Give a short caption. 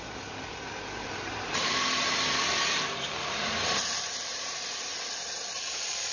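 Hand-held turning chisel cutting and scraping a spinning wooden disc on a belt-driven lathe. A rough, continuous shaving noise swells and eases as the tool bites and is moved across the face, over a steady hum from the lathe drive.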